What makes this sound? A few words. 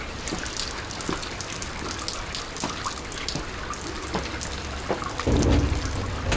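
footsteps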